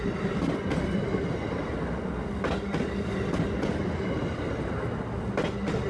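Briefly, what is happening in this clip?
Amtrak passenger train, a P42DC diesel locomotive with an NPCU cab car, passing a platform. A bell rings in even strokes over a low rumble as it approaches.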